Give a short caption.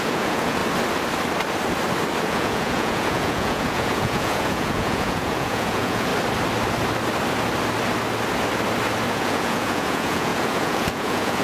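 Whitewater of a river standing wave rushing steadily as the current breaks over the wave feature.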